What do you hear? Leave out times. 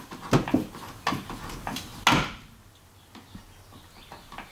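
Blue corrugated plastic hose being pushed onto a fitting and a hose clamp tightened on it with a hand tool: irregular clicks, knocks and rattles all the way through, with a few louder sharp knocks.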